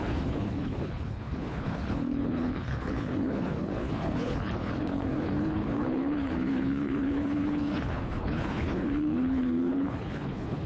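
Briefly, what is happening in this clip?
Motocross bike engine revving hard and backing off over and over as the rider accelerates and shifts through the gears, heard from on the bike itself, with occasional short knocks.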